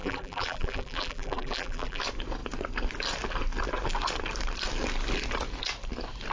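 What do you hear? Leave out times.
Biting and chewing red-braised pork belly.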